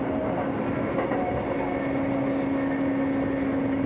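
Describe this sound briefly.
Hokuso Railway / Chiba New Town Railway 9000 series electric train running through a tunnel, heard from inside the car.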